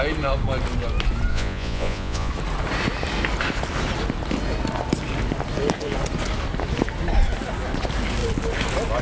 Kreuzberg, Berlin, Deutschland - boule gate
Berlin, Germany, 9 March 2016